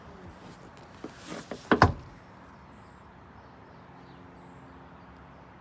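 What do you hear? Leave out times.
A brief rustle.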